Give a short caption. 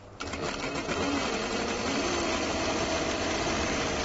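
Sewing machine running steadily as it stitches the layered knit waistband with its elastic.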